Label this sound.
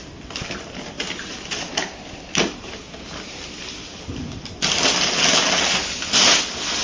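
wrapping paper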